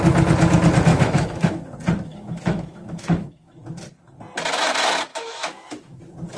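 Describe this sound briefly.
Husqvarna Viking Designer Diamond embroidery machine stitching out a design.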